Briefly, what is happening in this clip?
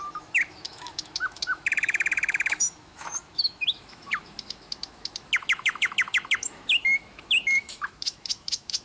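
Birdsong recording of rapid chirping trills and short whistled notes.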